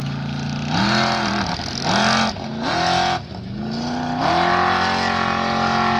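Formula Offroad buggy's engine revving hard under load as it climbs a steep sand hillside: three short bursts of revs, then held at high revs from about four and a half seconds in.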